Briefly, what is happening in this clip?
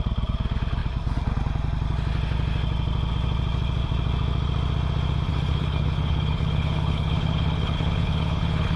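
2008 Harley-Davidson Sportster 883L's air-cooled V-twin running steadily while ridden down the street, heard through a helmet-mounted camera.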